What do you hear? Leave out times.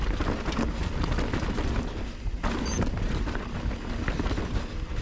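Trek Slash full-suspension mountain bike descending a rough dirt singletrack at speed: wind buffeting the microphone under a constant clatter of tyres, chain and frame knocking over rocks and ruts.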